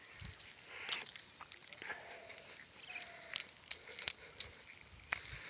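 Insects chirring steadily in a high, pulsing chorus, with footsteps on a field path. Two sharp clicks come about three and a half seconds in.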